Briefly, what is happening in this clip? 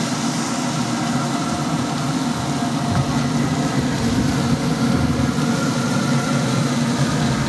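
A steady mechanical drone with a low rumble, unchanging.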